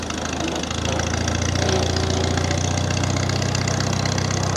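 1950 Farmall Cub's four-cylinder flathead engine running steadily as the tractor moves off in first gear. The sound dips slightly in the first second, then holds steady.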